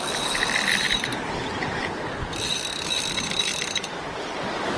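Shimano Stella 8000 spinning reel working under the load of a hooked tuna, giving fast mechanical clicking in two spells of about a second and a half each, at the start and again midway. Wind and sea noise run beneath it.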